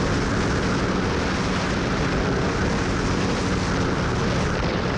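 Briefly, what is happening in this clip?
Single-cylinder supermoto motorcycle cruising at highway speed, its engine holding a steady note under heavy wind rush on the microphone.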